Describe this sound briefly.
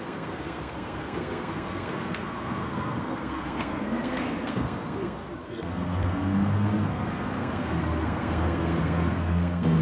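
Street ambience of people talking in the background and road traffic.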